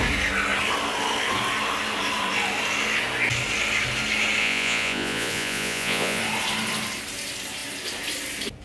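Bathroom tap running steadily into a sink, turned off suddenly near the end.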